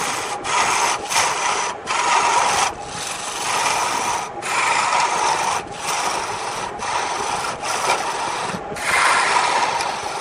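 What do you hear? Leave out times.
Lathe gouge cutting into spinning wood, a loud continuous scraping hiss.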